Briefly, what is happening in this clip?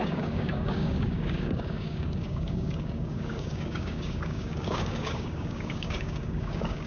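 A motorized fishing boat's engine running steadily while the boat is under way, with a few short knocks.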